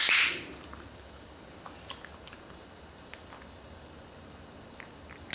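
Two sharp clicks from a dog-training clicker about five seconds apart, each with a short hissy tail. They mark the dog for holding its trained hide-its-face pose under its paws.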